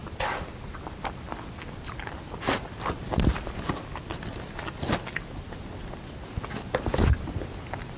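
Eating sounds close to the microphone: a plastic fork picking at cali fries in a styrofoam takeout container, with chewing and mouth sounds. Scattered soft clicks and rustles, the sharpest click about three and a half seconds in and another strong one near seven seconds.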